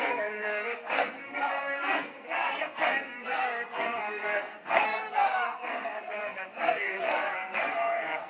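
A large group of men chanting a Sufi zikir together over a loudspeaker, forceful and rhythmic at about two beats a second, with one voice leading on a microphone.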